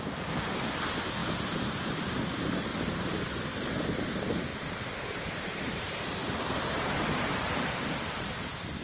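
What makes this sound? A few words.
ocean waves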